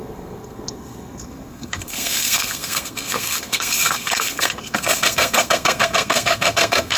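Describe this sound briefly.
Kitchen food preparation: a quick, even run of knife chops on a cutting board.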